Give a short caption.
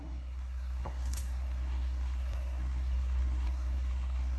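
Steel pliers and small metal drive parts knocking against the tabletop as they are picked up, set down and handled: a few light knocks.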